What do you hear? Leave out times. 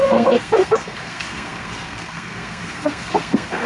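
Rooster's danger alarm call, warning the flock of potential danger.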